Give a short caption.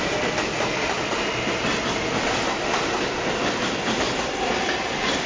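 New York City subway train running on elevated track, its motors whining steadily lower in pitch as it slows, over a continuous rumble and clatter of steel wheels on rail.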